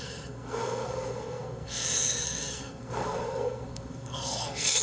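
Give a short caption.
A person slurping and chewing Sichuan Jjapagetti black-bean noodles.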